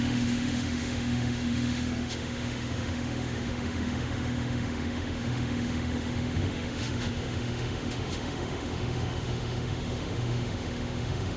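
Small fishing boat's outboard motor running steadily underway, a constant low drone over the rush of water past the hull.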